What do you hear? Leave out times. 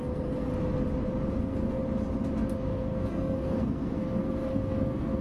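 SeaBus passenger ferry's engines running with a steady drone.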